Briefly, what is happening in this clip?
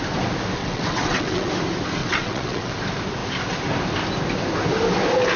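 Extreme hurricane-force wind blowing hard in a loud, steady roar.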